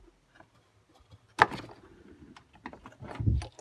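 Plastic parts of a Stihl BG86 blower's handle housing clicking and knocking as the handle half is pulled off by hand: one sharp click about one and a half seconds in, a few lighter clicks, and a dull knock about three and a half seconds in.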